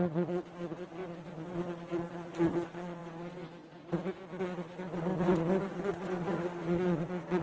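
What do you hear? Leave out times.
Yellowjacket wasps buzzing in flight close by: a loud, low, wavering wing drone.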